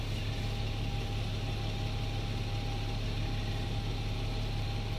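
Steady low hum under an even hiss, with a single sharp click near the end.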